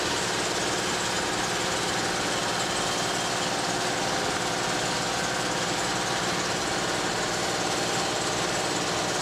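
A machine motor running steadily in the shop: a constant hum with a hiss over it, unchanging in level and pitch.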